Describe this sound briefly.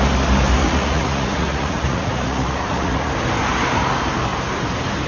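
Busy city street traffic noise.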